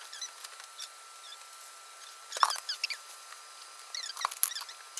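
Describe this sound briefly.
Handling noise: a jacket's fabric rustling and the phone knocking and clicking as it is held and moved close to the clothing, with scattered sharp taps and a faint steady whine underneath.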